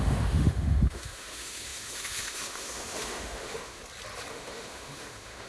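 Wind buffeting the phone microphone with a heavy, uneven rumble that stops abruptly about a second in. After that there is a quieter, steady wash of water as an elephant wades through shallow lake water.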